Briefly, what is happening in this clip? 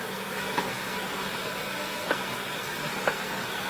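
Thick tteokbokki sauce simmering in a pot.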